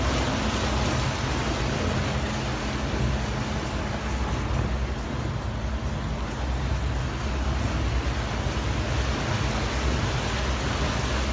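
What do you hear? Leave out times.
Outboard motor of a small boat running steadily under way, with a steady rush of wind and water.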